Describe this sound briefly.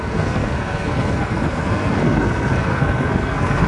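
Pontoon boat's outboard motor running at low speed, a steady whine over a rushing noise.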